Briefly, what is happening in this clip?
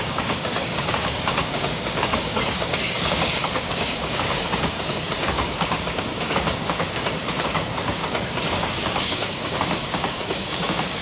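Container flatcars of a JR Freight train rolling past, their steel wheels clattering over the rails, with a thin high whine that comes and goes.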